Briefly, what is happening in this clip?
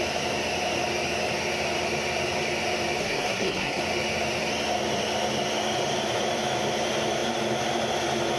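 Single-crank opposed-piston engine running steadily on an engine dynamometer.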